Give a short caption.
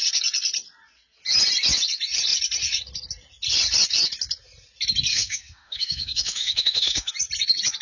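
A flock of lovebirds chattering and screeching loudly in rapid, high-pitched bursts, with a few short pauses.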